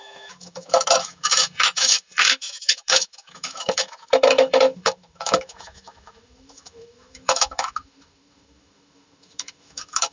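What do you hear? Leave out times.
Irregular clusters of sharp clicks and clatters as small metal and wooden jig parts are handled and set down on a box and steel bench, with short quiet gaps between them.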